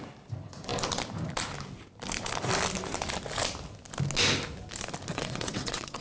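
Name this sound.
foil wrapper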